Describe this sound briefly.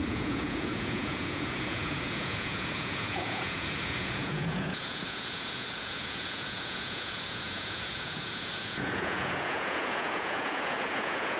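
Outdoor location sound dominated by a steady rush of flowing river water.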